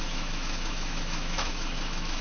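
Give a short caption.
Irisbus Citelis city bus heard from inside the passenger cabin, its engine pulling steadily under load as the bus drives along.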